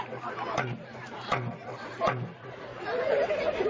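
Voices talking on a stage, over sharp thumps that come about every three-quarters of a second, four in a row, before a voice carries on alone near the end.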